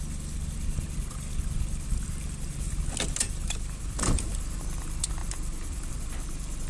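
A small boat's motor runs with a steady low hum as the boat moves slowly. A few sharp clicks and knocks cut through it, the loudest about halfway through.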